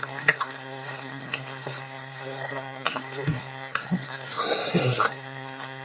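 Eating sounds from two people eating rice with their hands: fingers mixing rice on steel plates, chewing and small mouth clicks, with a louder noisy sound lasting about half a second about four and a half seconds in. A steady electrical hum runs underneath.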